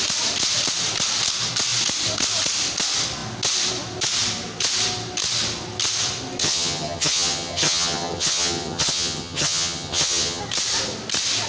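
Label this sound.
clapper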